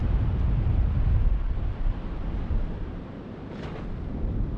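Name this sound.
wind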